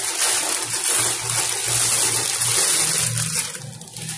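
Thin plastic shipping bag crinkling and rustling as it is pulled off a leather backpack, dying away near the end, with one short click just before the end.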